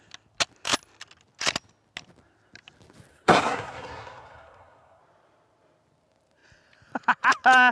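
Bolt of a cut-down Mosin-Nagant worked with a few sharp metallic clicks, then a single loud 7.62×54R rifle shot about three and a half seconds in, its report echoing and dying away over about two seconds. A man laughs near the end.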